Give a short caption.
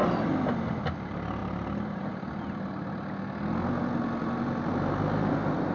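JCB backhoe loader's diesel engine running under load, revving up and easing back several times as the front loader bucket pushes and lifts soil.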